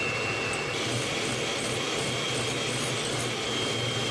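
Electric hand mixer beating egg whites in a glass bowl, running steadily with a high motor whine that steps up in pitch about a second in. The whites are being whipped toward stiff peaks.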